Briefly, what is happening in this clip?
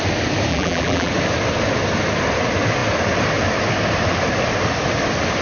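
Shallow mountain stream rushing and splashing over boulders and pebbles: a steady, even rush of white water.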